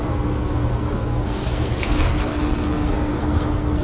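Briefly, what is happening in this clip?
Steady low mechanical hum and rumble with one constant tone.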